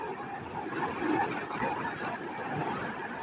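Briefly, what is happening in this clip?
Steady rush of a shallow river running over stones.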